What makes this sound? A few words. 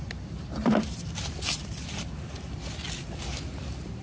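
cordless screwdriver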